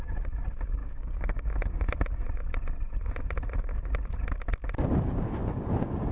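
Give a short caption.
Radio-controlled scale crawler truck driving over a rough dirt trail, heard from a camera mounted on it.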